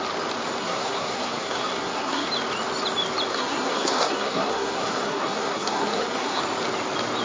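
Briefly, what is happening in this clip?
Meadow ambience.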